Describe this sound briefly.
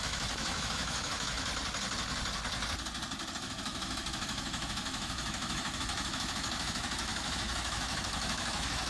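Tractor-mounted wheat reaper at work close up: the tractor engine running with the reaper's cutter bar clattering fast and steadily as it cuts standing wheat.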